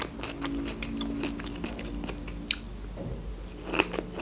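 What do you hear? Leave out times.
Close-miked chewing of a mouthful of meat-stuffed bell pepper: many short, irregular wet clicks and smacks of the mouth and teeth.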